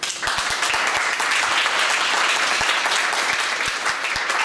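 Audience applauding: dense, steady clapping that rises within the first fraction of a second and keeps on at an even level.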